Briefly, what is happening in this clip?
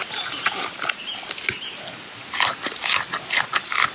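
A giant panda biting and chewing a raw carrot.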